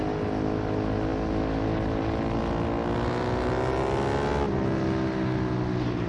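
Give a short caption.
Sport motorcycle engine at racing speed, heard from onboard. Its revs climb and drop back again and again through gear changes and corner entries.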